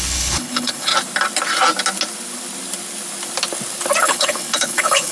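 Diced onion frying in oil in a skillet, giving off scattered small pops and crackles, in clusters.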